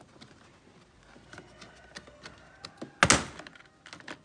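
Plastic tweeter cover trim on a Mitsubishi Triton's door corner being pulled off by hand: light plastic clicks and rubbing, then one loud snap a little after three seconds in as its clip lets go, followed by a few small clicks.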